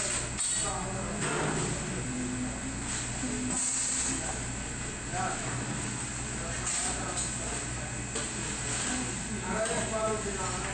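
Indistinct talk over a steady low hum, broken by several short hissing bursts; the longest and loudest comes about halfway through.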